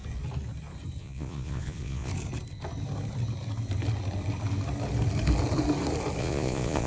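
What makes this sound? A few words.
RC car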